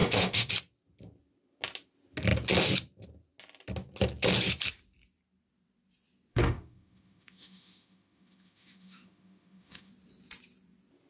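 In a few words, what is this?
cordless driver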